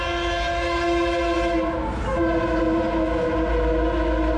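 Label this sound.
train horn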